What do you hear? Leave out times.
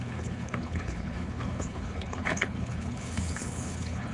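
A steady low hum with scattered small clicks and crackles as a Cardisoma carnifex land crab picks at and chews a slice of apple with its claws and mouthparts.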